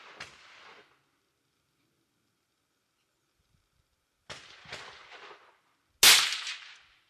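Rifle shots: five sharp reports, each trailing off in an echo. Two come close together near the start, two more about four and a half seconds in, and the loudest comes near the end.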